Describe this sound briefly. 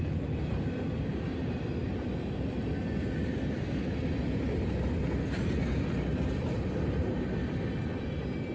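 Covered hopper cars of a freight train rolling steadily past: a continuous rumble of steel wheels on rail.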